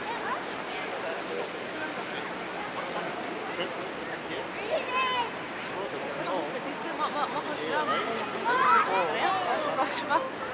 Rue Saint-Sulpice, Montréal, QC, Canada - Notre-Dame Basilica of Montreal & Place D’Armes
Recording of multiple groups of people playing and enjoying their time in the public space across the Basilica. Multiple languages are being spoken, highlighting some of the cultural diversity Montreal represents. A bell is struck in the background.
Montréal, Québec, Canada